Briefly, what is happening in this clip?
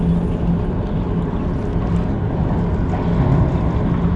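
Steady low engine drone with a constant hum, from a boat's or ship's engine running in the harbour, over a rumble of wind on the microphone.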